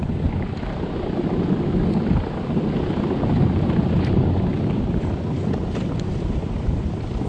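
Wind buffeting an action camera's microphone: a steady low rumbling noise, with a few faint clicks.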